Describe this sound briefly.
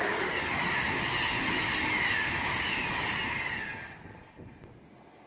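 Electric trains passing through a Northeast Corridor station at speed.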